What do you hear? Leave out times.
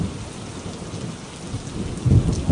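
Steady heavy rain on a tin roof.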